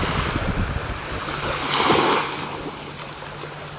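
Small waves lapping on a sandy beach, one wash swelling up about two seconds in and then fading. Wind rumbles on the microphone in the first second or so.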